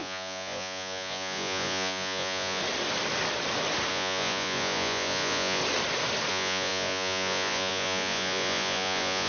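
Mountain stream rushing over rocks: a steady, loud wash of running water.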